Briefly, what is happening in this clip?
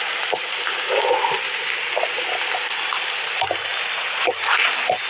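Forest ambience: a steady high drone of insects, with scattered light clicks throughout.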